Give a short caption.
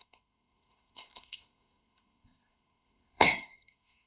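Plastic zip-lock bag crinkling as it is handled.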